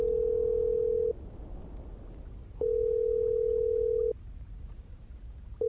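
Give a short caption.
Ringing tone of an outgoing phone call.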